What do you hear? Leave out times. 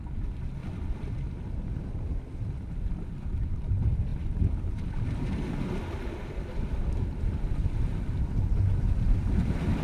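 Sea waves washing against the rocks of a breakwater, with wind buffeting the microphone as a heavy low rumble.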